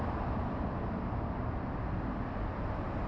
& Dean Keaton, Austin, TX, USA - Storm Drain Under Interstate
Recorded with a pair of DPA 4060s and a Marantz PMD661
11 November 2015, 19:50